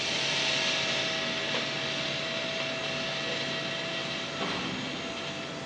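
Upright snorkel lift's hydraulic drive running as the basket is raised, a steady whine over a hiss; the whine breaks off briefly about three-quarters of the way through, then resumes.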